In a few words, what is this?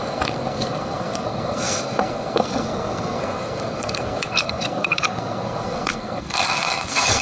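gas stove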